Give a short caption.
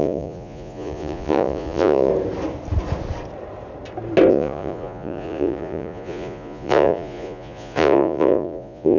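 A steel wrench clanking against galvanized sheet steel.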